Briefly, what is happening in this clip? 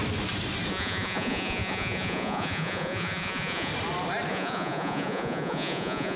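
Crowd chatter around a robot combat arena.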